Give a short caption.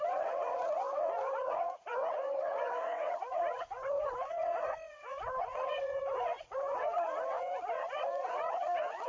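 A pack of beagles baying without a break, many voices overlapping: hounds in full cry running a rabbit's track.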